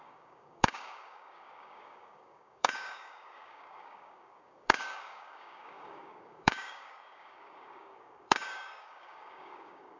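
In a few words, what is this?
pistol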